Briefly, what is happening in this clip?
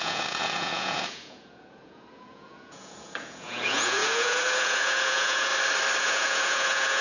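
Two short bursts of tack welding on steel.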